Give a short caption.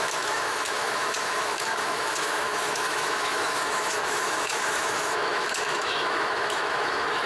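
Aerosol spray can hissing in long bursts.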